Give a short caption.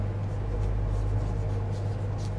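Pen writing on paper at a desk: scattered short scratches and paper rustles over a steady low room hum.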